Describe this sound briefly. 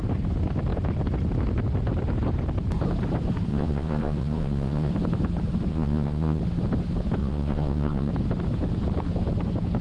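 Heavy wind buffeting on the microphone over the steady drone of a boat's outboard motor running at speed and water rushing in the wake.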